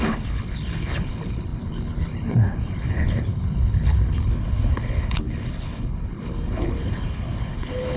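Insects chirring steadily in a high, thin, unbroken tone, with one sharp click a little past halfway through.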